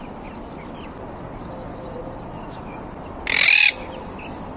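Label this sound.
crow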